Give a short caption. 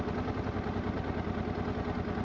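A steady machine-like drone with a fast, even pulse, unchanging in level.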